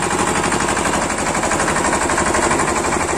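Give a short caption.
Vegetable washing machine running: a loud, steady, fast mechanical rattle.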